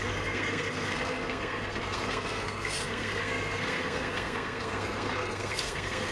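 Korai grass cutter machine running steadily, with a steady low hum, its blade chopping bundles of korai grass into even lengths. A couple of brief sharper snaps stand out, about two and a half seconds in and near the end.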